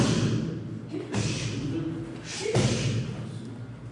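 Roundhouse kicks landing on a padded kick shield held by a Muay Thai trainer: three solid thuds about 1.4 seconds apart. A short vocal exhale from the kicker comes just before the later two.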